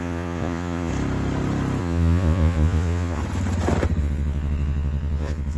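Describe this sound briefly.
Four-wheeler (ATV) engine running as the quad drives up close, growing louder.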